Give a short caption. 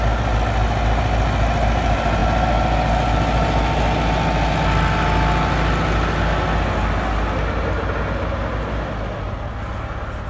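Massey Ferguson 385's four-cylinder diesel engine running steadily under load while pulling a rotavator through dry soil.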